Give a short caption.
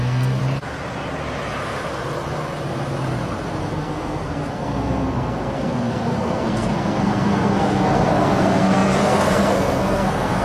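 Road traffic.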